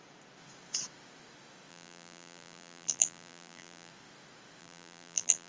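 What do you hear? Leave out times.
Computer mouse clicks.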